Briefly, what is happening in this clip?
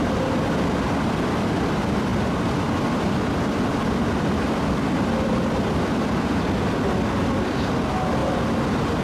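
Steady low rumbling hum of Shinkansen trains at a station platform as the E926 East-i inspection train rolls slowly in beside a standing train.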